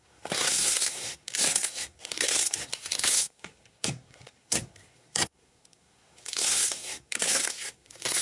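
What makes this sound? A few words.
slime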